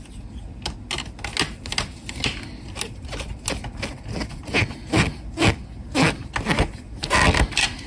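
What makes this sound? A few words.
handling noise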